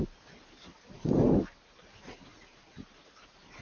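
A near-quiet pause in a talk, broken by one brief faint voice sound about one and a half seconds in.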